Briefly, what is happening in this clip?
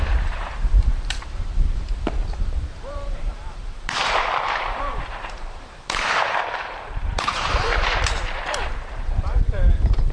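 Shotguns firing at clay targets during trap shooting.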